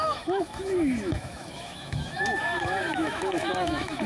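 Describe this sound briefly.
Players and spectators shouting and calling out across an outdoor futsal court.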